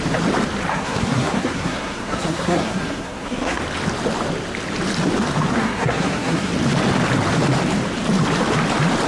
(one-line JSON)
{"title": "lake Kertuoja, Lithuania, wind", "date": "2017-08-10 13:30:00", "description": "the lake itself just before the storm", "latitude": "55.19", "longitude": "25.63", "altitude": "157", "timezone": "Europe/Vilnius"}